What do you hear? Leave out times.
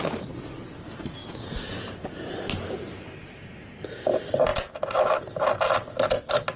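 A steel threaded connector rod being twisted by hand into a threaded hole in a chipboard sofa frame.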